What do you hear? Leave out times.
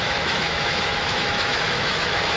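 Railway coaches rolling past with wheel clicks over the rail joints.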